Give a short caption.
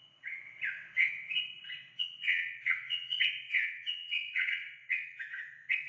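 Yellow-vented bulbul (trucukan) singing.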